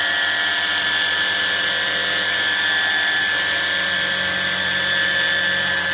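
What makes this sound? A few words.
angle grinder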